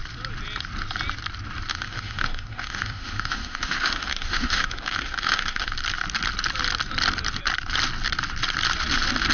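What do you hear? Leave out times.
Strong blizzard wind blasting across the camera microphone in a continuous noisy rush.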